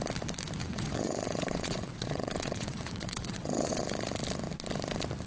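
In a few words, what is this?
cat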